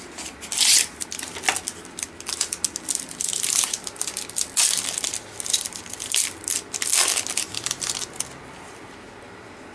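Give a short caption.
A 2007 Bowman Sterling baseball card pack being torn open, its wrapper crinkling and crackling in irregular bursts.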